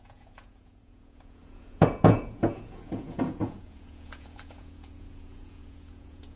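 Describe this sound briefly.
Hand whisking of batter in a glass bowl: a wire whisk clinking and scraping against the glass in irregular runs.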